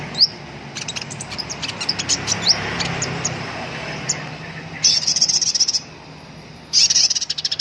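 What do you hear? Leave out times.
Van Hasselt's sunbird (kolibri ninja) singing: quick runs of high, thin chirps and twittering notes.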